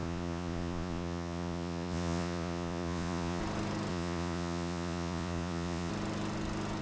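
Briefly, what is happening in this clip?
MTD 995-series garden tractor engine running under load while its Kwik-Way hydraulic front loader lifts a heavy small diesel engine and generator off a trailer, a load that is way too heavy for this tractor.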